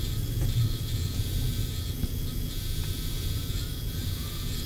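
Belt grinder running with a 1070 steel sword blade held against the belt: a steady hiss of the abrasive on the steel over a low motor hum.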